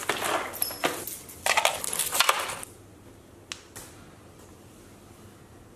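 Broken glass and metal debris clinking and crunching for about three seconds, then quiet with a single sharp click about three and a half seconds in.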